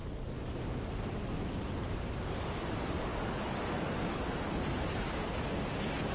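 Ocean surf breaking and washing up a sandy beach, a steady rush of water with wind on the microphone. Just before the end the sound suddenly goes dull and muffled as the camera is dunked under the wash.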